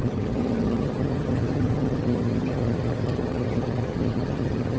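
Lit gas hob burner under a covered pot of boiling soup, giving a steady low rumble with a faint hum and a light hiss.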